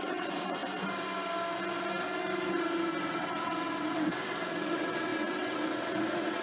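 Battery-powered electric winch motor running with a steady whine as it reels in its cable and lifts a homemade steel loader bucket on a mini tractor.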